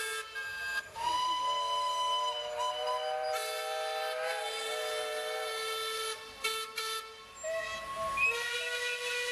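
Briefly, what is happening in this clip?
Steam whistles of a line of miniature traction engines blowing together: several whistles at different pitches overlap, some sliding up or down, and they start and stop.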